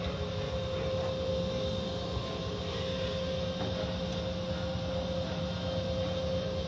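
Automatic tunnel car wash running: water spraying and cloth wash strips slapping over a steady machine hum with one constant tone, heard through a car's wet glass.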